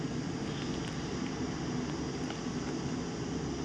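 Steady low machine hum with an even hiss, and a few faint clicks.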